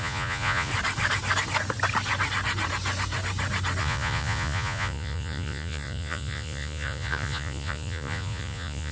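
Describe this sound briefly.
Scouring sponge scrubbed fast and hard over a painted metal part of an old hydraulic jack in a basin of water: rapid rubbing strokes with splashing.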